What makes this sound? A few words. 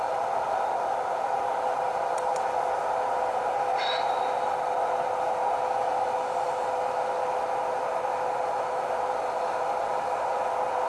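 noise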